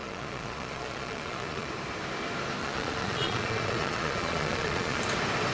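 Ecovacs Deebot T9 robot vacuum running, its suction motor and brushes making a steady hum and whir as it sweeps up small paper scraps, growing steadily louder.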